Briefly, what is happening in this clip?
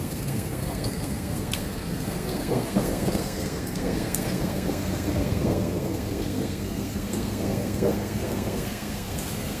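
Heavy rain pouring steadily onto pavement, with a deep, even rumble underneath. Scattered sharp ticks come from drops hitting close by.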